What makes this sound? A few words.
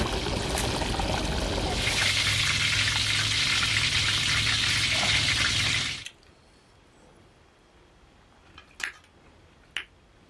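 water pouring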